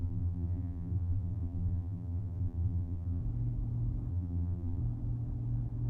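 Steady low hum with faint background hiss: quiet room tone.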